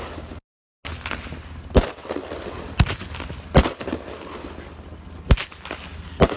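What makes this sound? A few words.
fireworks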